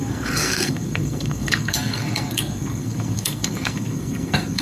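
Close-up eating sounds of a man eating instant ramen: a short slurp of broth from a spoon about half a second in, then wet chewing and mouth smacks with scattered sharp clicks.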